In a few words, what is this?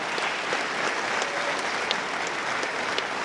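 applause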